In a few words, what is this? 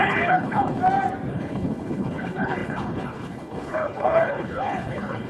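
shouting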